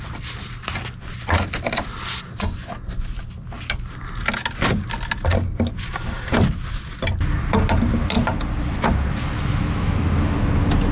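Adjustable wrenches clinking and clicking on a tie rod end's nut and stud as it is turned down and tightened: irregular metal taps and scrapes, with a low steady rumble building in the last few seconds.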